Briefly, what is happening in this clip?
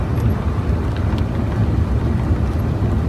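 HO scale model train rolling past along the track: a steady low rumble of wheels on rails and the locomotive motor, with a few faint clicks.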